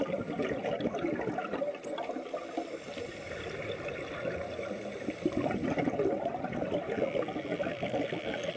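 Water splashing and churning, cutting off suddenly near the end.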